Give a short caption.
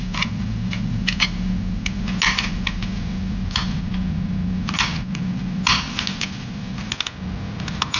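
Snap-off utility knife blade scraping and picking at the circuit board of an LED bulb around a burnt-out LED: a string of sharp, irregular clicks and scratches.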